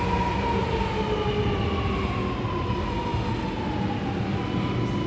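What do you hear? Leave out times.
Sydney Metro Alstom Metropolis driverless train pulling into the platform and braking: its motor whine glides steadily down in pitch as it slows.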